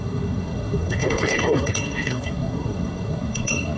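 Sulfuric acid poured from a glass graduated cylinder into water in a glass Erlenmeyer flask: a faint, brief trickle about a second in. Near the end comes a single light glass clink.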